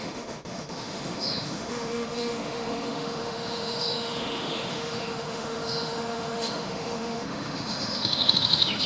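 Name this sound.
honeybee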